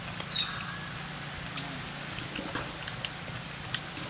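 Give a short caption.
Outdoor ambience of small birds chirping in short, scattered calls over a steady low hum, with a few sharp clicks.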